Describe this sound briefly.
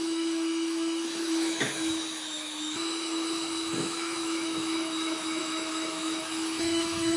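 Electric palm sander running steadily with a constant hum as its pad rubs over wood, with a few short knocks as the sander is moved and set against the piece.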